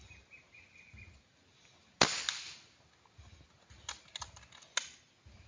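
An airgun fitted with a shroud fires a single shot about two seconds in: a sharp crack with a short tail. A few sharp clicks follow as the action is worked to reload.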